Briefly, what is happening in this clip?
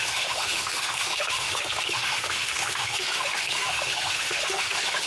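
A small fountain jet splashing steadily into a garden pond, a continuous trickling patter of falling water.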